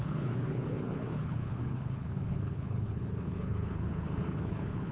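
Steady road noise recorded from a moving vehicle: a continuous low engine and tyre rumble.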